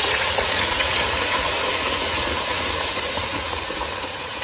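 Wet ground coconut-and-onion masala paste hitting hot oil in a pot: a loud sizzle that bursts in all at once, holds steady and dies down near the end as the oil cools under the paste.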